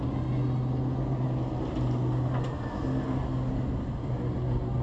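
Ride machinery of a spinning hippo-car flat ride running with a steady low hum, heard from a moving car, with wind noise rushing over the chest-mounted microphone. There is a faint tick about two and a half seconds in.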